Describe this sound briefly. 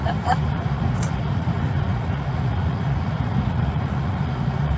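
Steady low road and engine rumble heard inside a moving car's cabin.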